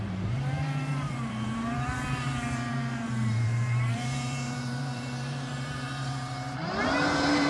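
Mini jet boat's engine running out on the water, its pitch rising and falling. About six and a half seconds in it revs sharply up to its loudest.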